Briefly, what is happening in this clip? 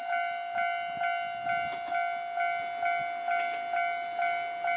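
A level-crossing warning bell ringing in a steady repeating pulse while a Tenryū Hamanako Railroad diesel railcar approaches and passes.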